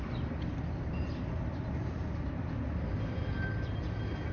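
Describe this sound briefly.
A steady low rumble with a few short metallic clicks as new brake pads are pushed into a Coaster bus's disc brake caliper.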